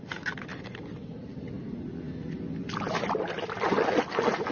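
A plastic toy knocks lightly a couple of times as it is set into a plastic basket, then about three seconds in a hand starts sloshing and squelching through thick muddy water, loud and crackling.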